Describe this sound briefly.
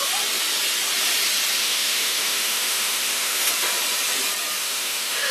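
A steady hiss with faint voices talking in the background.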